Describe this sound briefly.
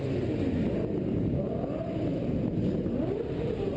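Yamaha XJ's inline-four motorcycle engine ridden at slow parade pace, heard from the rider's helmet.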